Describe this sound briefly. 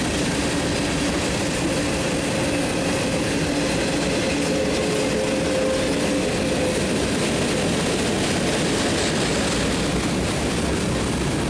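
Freight cars of a long train, mostly covered hoppers, rolling steadily past: a continuous loud rumble and rattle of steel wheels on rail.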